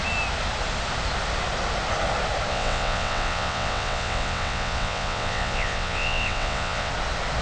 Audun-le-Tiche, Frankreich - wind, birds, frogs, distant machinery
ambience on a former industrial field, now overgrown and mostly abandoned, wind, birds, frogs, distant machinery. Behind the pond the river Alzette disappears in a tube which goes all along Rue d'Alzette in Esch.
(Sony PCM D50, Primo EM272)